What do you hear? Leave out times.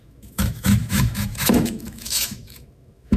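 Kitchen knife mincing onion on a plastic cutting board: uneven runs of quick knocks, with papery tearing and crinkling mixed in.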